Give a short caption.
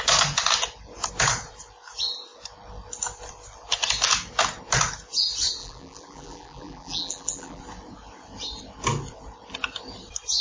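Computer keyboard being typed on in short bursts of key clicks with pauses between them.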